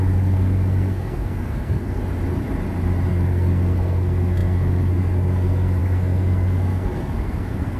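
Nissan GT-R R35's twin-turbo V6 running while the car is driven, heard from inside the cabin as a steady low drone. The drone fades about a second in and comes back about a second and a half later.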